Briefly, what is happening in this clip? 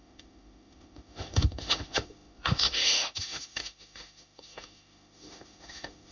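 Stickers being peeled from a backing sheet and pressed onto small Playmobil plastic parts: intermittent peeling, rustling and light plastic clicks.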